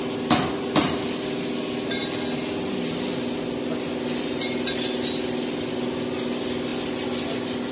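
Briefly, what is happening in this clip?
Sharp taps of a dent-repair tool on a car's front body panel.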